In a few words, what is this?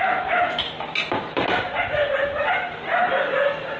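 dog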